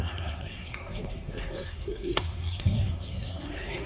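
Birds calling and chirping in many short notes, with a single sharp click a little past halfway and brief low rumbles at the start and about three seconds in.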